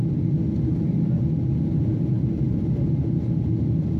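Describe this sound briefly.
Steady, loud rumble of a jet airliner in flight heard from inside the cabin: engine and airflow noise, with a faint steady hum running through it.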